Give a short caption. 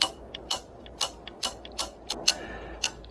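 Hand-pumped grease gun working grease into a grease nipple on the bulldozer's undercarriage.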